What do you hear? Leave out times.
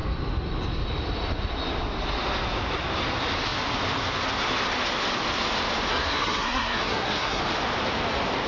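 Canadair CT-114 Tutor jets flying past, their single turbojets making a loud, steady rushing roar.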